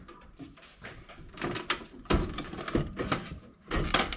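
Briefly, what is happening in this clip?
Irregular knocks and thunks as a top-loading VCR and the boxes around it are shifted and pulled off a metal wire shelf.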